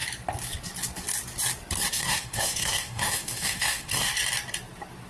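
A pestle grinding chillies and seasoning for sambal on a wooden cobek (mortar plate): repeated scraping and knocking strokes, about two to three a second, that stop near the end.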